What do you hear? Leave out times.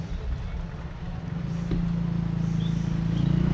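Busy city-street ambience: motor vehicle engines running and passing.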